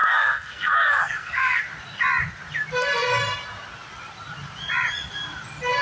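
Birds calling: four short harsh calls in quick succession, then a longer, clearer call with a steady pitch, another short call, and a second long call near the end.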